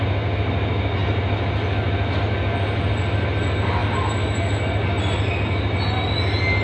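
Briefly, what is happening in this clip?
Diesel engine of a standing passenger train idling steadily, with a constant hum and several held tones and no change in level.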